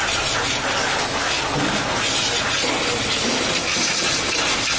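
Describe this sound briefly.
Aerosol brake-cleaner spray hissing on and off onto a car's rear drum-brake shoes and backing plate, washing off brake dust and rust.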